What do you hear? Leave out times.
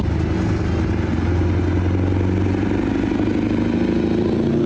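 Heavy Scania truck engines running under load as the rigs with drawbar trailers drive past close by, the deep engine note climbing and dropping several times.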